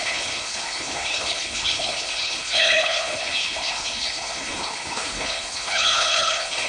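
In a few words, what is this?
cat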